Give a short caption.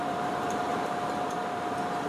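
A loud, steady machine hum with a constant mid-pitched whine, and a few faint light clicks of a metal instrument stirring bone graft in a small stainless steel dish.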